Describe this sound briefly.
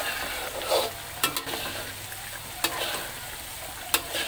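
Ground chili spice paste sizzling as it fries in oil in a metal wok.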